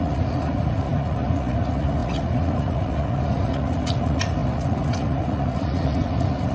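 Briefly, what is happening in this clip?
A person biting into and chewing a juicy cheeseburger, faint under a steady background hum.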